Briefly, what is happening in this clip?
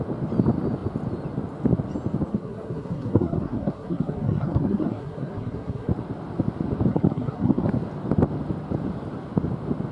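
Wind buffeting the microphone in uneven gusts, over a faint low steady hum.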